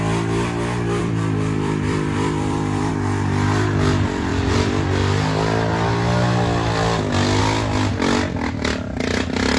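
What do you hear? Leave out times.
A snorkelled mud ATV's engine revving in repeated bursts, its pitch climbing and falling. The rider is off the machine wrestling it through deep mud water, so it is bogged down.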